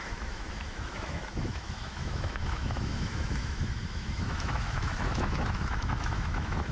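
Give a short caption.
Mountain bike riding down a trail: wind buffets the microphone over the rolling and rattling of the bike.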